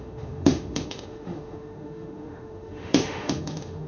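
Two small plastic toy balls dropped onto a tiled floor, one about half a second in and the other about two and a half seconds in. Each lands with a sharp knock and then bounces two or three more times in quickening, softer knocks, over a steady low hum.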